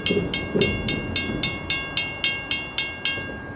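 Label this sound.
crossing bell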